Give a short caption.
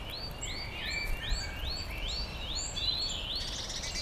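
Several wild songbirds singing and calling in forest, many short overlapping phrases over a low steady outdoor hiss.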